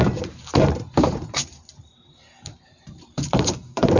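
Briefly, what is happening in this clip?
A child's feet stomping and scuffing on wooden deck boards during ninja-style kicks and lunges, in two loud clusters of thuds and scrapes after a quiet start.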